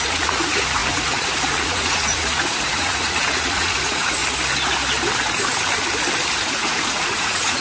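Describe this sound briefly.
Steady rain, an even unbroken hiss, with faint low notes shifting underneath.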